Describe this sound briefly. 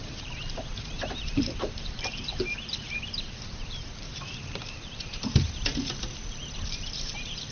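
Many short, high chirping calls from wildlife along the lake shore, scattered throughout.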